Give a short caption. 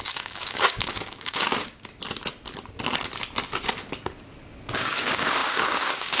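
Foil trading-card pack wrapper being torn open and crinkled by hand.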